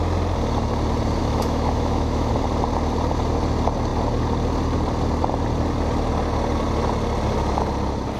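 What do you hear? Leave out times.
BMW R1250 GS Adventure's boxer-twin engine running with the bike under way, mixed with road and wind noise. Its low hum steps up and down a couple of times with speed.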